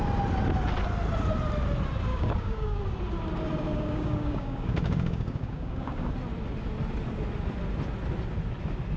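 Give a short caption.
Rental kart's engine heard from on board.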